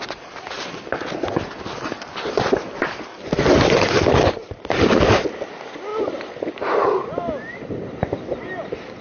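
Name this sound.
shotgun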